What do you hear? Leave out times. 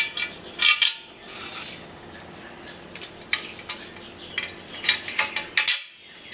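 Steel parts clinking and clanking together as a welded steel bracket frame is handled and fitted against the steel frame of a hydraulic press.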